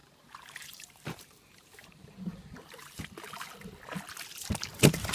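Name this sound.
plastic sack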